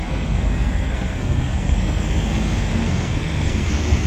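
Steady low rumble of road traffic, with no distinct single event standing out.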